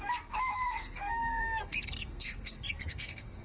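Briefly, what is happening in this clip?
Oriental magpie-robin singing a run of quick, varied chirps and whistles.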